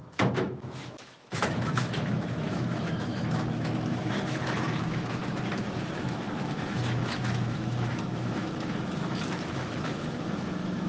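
The hood of a Volvo 240 slammed shut, two knocks within about a second, then a sectional garage door coming down on its opener, running steadily for about eleven seconds.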